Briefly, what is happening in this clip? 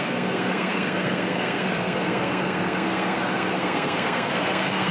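Steady drone of heavy construction machinery at the seawall drilling works, a constant low hum, over a hiss of wind and surf.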